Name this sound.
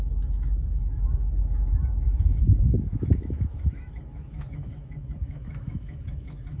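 wind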